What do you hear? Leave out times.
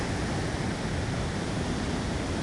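Steady rushing of a large waterfall and its whitewater rapids, an even unbroken noise of falling water.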